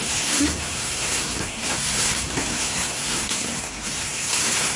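Handheld sparkler fountain burning with a faint steady hiss and a few sharp crackles from its sparks.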